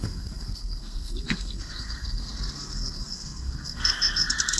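Steady high-pitched insect chirring, with quick bird chirps joining near the end and a soft rustle about three and a half seconds in.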